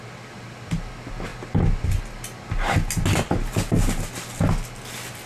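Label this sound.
card wrapper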